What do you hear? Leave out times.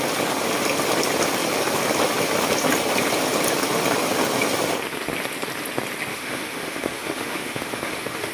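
Heavy rain falling as a steady hiss of dense noise.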